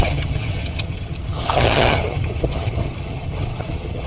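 Wind rumbling steadily on the microphone aboard a kayak, with water lapping at the hull and two louder swells of splashy noise about two seconds apart.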